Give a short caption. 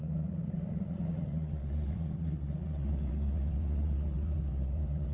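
Chevrolet Camaro SS V8 idling with a steady, deep low rumble.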